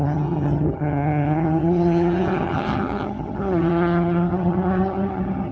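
Race car engine accelerating hard: its pitch climbs steadily, drops sharply at a gear change about three and a half seconds in, then picks up again.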